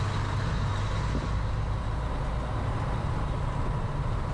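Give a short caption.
Cab noise of a Western Star semi-truck on the move: its diesel engine drones steadily at low pitch under a fainter even rush of road noise, heard from inside the cab.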